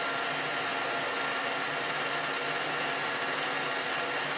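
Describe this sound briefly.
Colchester Master 2500 lathe running, with a carbide insert turning a steel bar: a steady machine hum with several even tones.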